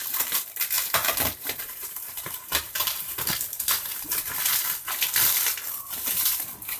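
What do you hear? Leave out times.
Cardboard parcel being cut and worked open with a utility knife: a dense run of short scrapes, rasps and crinkles of packing tape and cardboard, with small knocks of hand and knife on the box.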